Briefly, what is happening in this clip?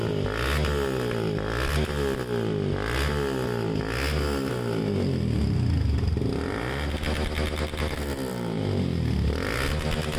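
Yamaha FZ motorcycle's single-cylinder engine revved through an aftermarket Akrapovic slip-on muffler.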